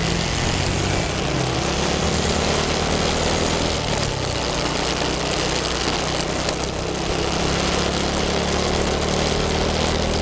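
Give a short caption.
Motorcycle engine running steadily at cruising speed, its note drifting a little up and down, over a constant rush of wind and road noise.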